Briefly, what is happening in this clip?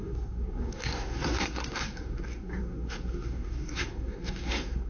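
A stainless steel rocker pizza cutter pressed down through a crisp-baked pizza crust, which crunches and crackles in short irregular bursts.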